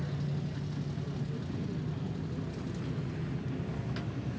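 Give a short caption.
A vehicle engine idling steadily, a low even hum with no revving.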